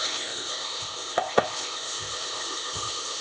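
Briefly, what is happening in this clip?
Chicken and potato curry sizzling steadily in a clay handi as the masala is fried with a little water.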